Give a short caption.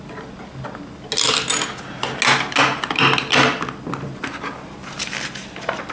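Plastic LEGO bricks and plates clicking and clattering as they are handled and pressed together: irregular sharp clicks coming in clusters, with short quiet gaps between.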